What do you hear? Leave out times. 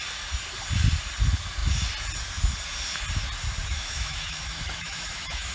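Cordless drill running a One-Jack lifting jack to adjust a boat lift, a steady motor whine under load.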